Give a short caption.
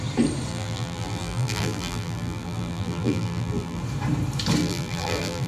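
Sound playing back from a Sony CDP-CX355 300-disc CD changer.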